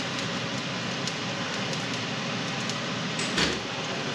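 A steady rushing background noise in a kitchen, with faint clicks of a fork working in a glass mixing bowl, and a single dull thump about three and a half seconds in.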